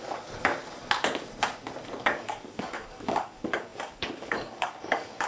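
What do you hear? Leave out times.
A table tennis rally.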